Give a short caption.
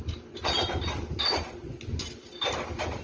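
Handling noise from a plastic bottle and a hot glue gun: a series of short knocks, clicks and scrapes.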